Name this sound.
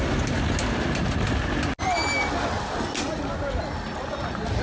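street ambience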